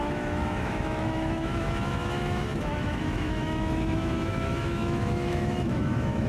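Lamborghini Huracán Super Trofeo Evo race car's V10 engine, heard from inside the cockpit at speed. Its note rises steadily as it pulls, with upshifts dropping the pitch about two and a half and five and a half seconds in.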